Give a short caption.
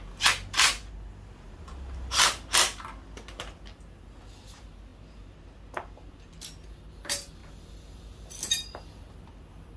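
Metal tools and small engine parts clinking and clicking as they are handled, in scattered separate strikes.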